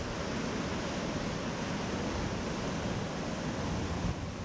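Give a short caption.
Steady, loud roar of whitewater pouring over rocky falls and rapids.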